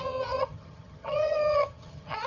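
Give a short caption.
Five-week-old baby crying face-down during tummy time.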